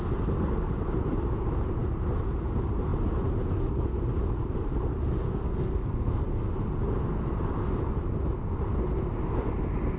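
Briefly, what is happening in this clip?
Car driving on a wet road: a steady low rumble of tyres and engine, with a couple of faint clicks.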